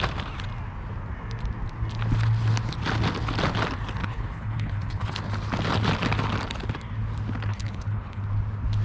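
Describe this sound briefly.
Paper bag crinkling and rustling in the hand in repeated bursts as food is shaken out of it.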